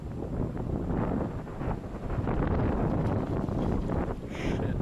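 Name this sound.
wind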